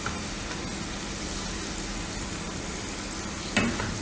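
Modaks deep-frying in hot oil, cooking until light brown: a steady, even sizzle of bubbling oil, with a brief louder sound near the end.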